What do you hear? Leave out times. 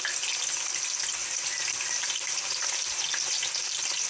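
Chopped onions frying in hot vegetable oil in a pot: a steady sizzle full of tiny crackles and pops.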